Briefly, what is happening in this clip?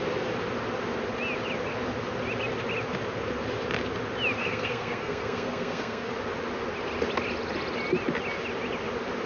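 Honeybees buzzing steadily around an opened Langstroth hive.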